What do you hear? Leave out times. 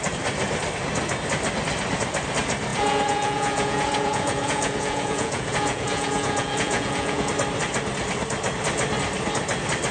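WDG-4 diesel-electric locomotive's 16-cylinder two-stroke engine rumbling as it approaches, hauling a passenger train up a gradient, sounding two horn blasts.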